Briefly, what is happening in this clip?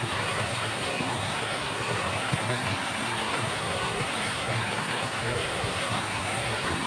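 Steady rushing of water flowing through a small drainage ditch, an even unbroken noise.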